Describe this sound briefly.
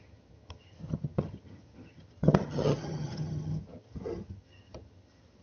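Embroidery thread being pulled through the fabric of a tote bag stretched in a hoop.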